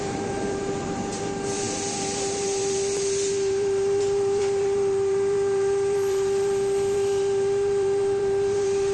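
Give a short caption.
Large induction melting furnace running with a steady, mid-pitched electrical hum carrying overtones, over a continuous rushing noise from the molten metal bath.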